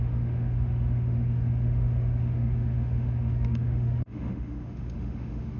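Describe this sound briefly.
Steady low mechanical hum of running equipment.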